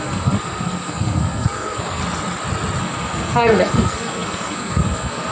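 Steady low background rumble with a faint, unchanging high-pitched tone under it. A single spoken word about three and a half seconds in.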